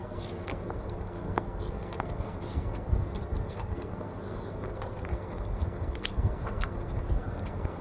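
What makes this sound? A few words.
chewing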